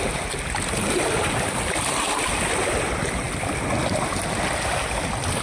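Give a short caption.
Wind buffeting the microphone over small waves lapping on a rocky lakeshore.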